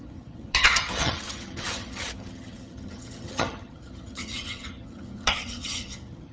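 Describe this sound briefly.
Kitchen food-prep handling sounds: scattered sharp knocks and clatters, a short crinkly rustle of a plastic bread bag, and a knife working an avocado on a wooden cutting board, over a faint steady hum.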